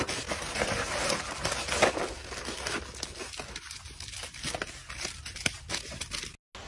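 Crinkling plastic snack packets, loose peanuts and scraping cardboard as monkeys rummage and grab in a box: a dense, irregular rustle and crackle. It stops abruptly about six seconds in, leaving faint outdoor background.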